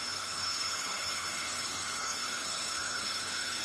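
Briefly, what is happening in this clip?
Electric heat gun running, its fan blowing steadily with a whine, as it shrinks heat-shrink tubing over soldered wire joints.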